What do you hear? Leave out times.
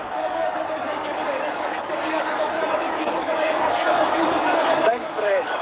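Crowd cheering and shouting along a cycling race's finish straight as the riders sprint for the line, with bursts of excited shouting voices.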